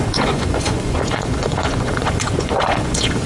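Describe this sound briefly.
Close-miked eating of soft chocolate cake: chewing and mouth sounds with scattered short clicks and taps, some from a metal fork against the plastic cake tray.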